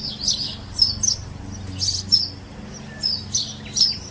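Small songbirds chirping and twittering in short high calls, repeated throughout, over a low steady hum.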